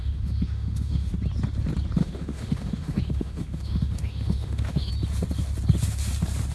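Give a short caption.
Hoofbeats of several horses, mares with a young foal, trotting and cantering over turf and packed dirt in a quick, irregular patter of dull thuds.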